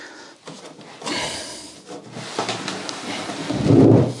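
Handling noise from a heavy plastic-cased portable power station being turned around on a wooden workbench: a soft scrape and a few light clicks, then a louder low rumbling scrape of the case on the bench about four seconds in.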